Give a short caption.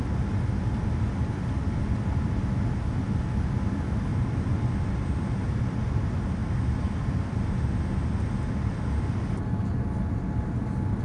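Steady low rumble of a Boeing 787-9's GEnx-1B engines and airflow, heard inside the passenger cabin.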